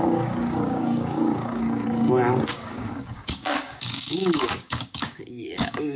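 Two Beyblades spinning on a plastic stadium floor with a steady whirring, then, from about halfway, several sharp clacks and short rattles as they hit. The new variant bey's pop-out blades have deployed, and the hits drain its spin.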